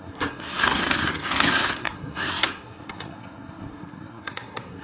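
Electric screwdriver whirring in short bursts as it drives the mounting screws of a TV power supply board into the metal chassis, with small clicks between the bursts.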